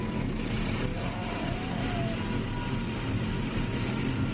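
Touchless car wash machinery and water jets spraying a minivan, heard from inside the cabin: a loud, steady rushing hiss over a low drone. A toddler cries faintly through it about a second in.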